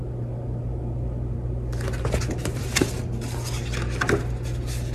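Paper rustling and light taps as a picture book is handled and its pages turned, starting about two seconds in, with a couple of sharper taps; a steady low hum underneath.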